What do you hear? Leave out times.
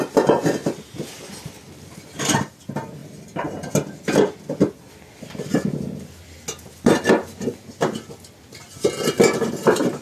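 Hollow fired-clay bricks clinking and knocking against each other as they are picked from a stack and set down edge to edge into a floor, in irregular clusters of sharp knocks.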